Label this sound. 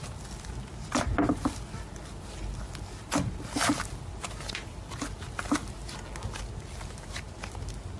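slime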